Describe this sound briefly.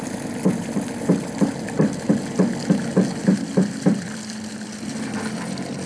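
Crab boat's diesel engine running steadily as the boat leaves its berth.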